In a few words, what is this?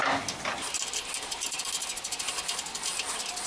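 metal handling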